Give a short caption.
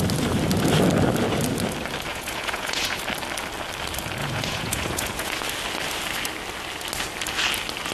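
Jjajang ramen sauce simmering and sizzling in a cast iron skillet.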